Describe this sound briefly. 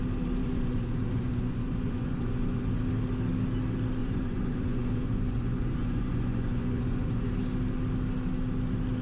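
Combine harvester engine running steadily under a constant low hum that does not change.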